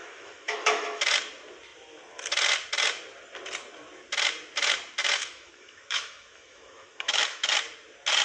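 Camera shutters clicking again and again at uneven intervals, often two or three in quick succession.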